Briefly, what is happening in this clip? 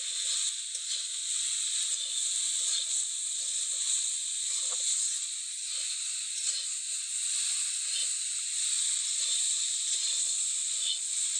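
Chopped jackfruit sizzling as it fries in a metal kadhai, with a metal spatula scraping and stirring it in quick repeated strokes.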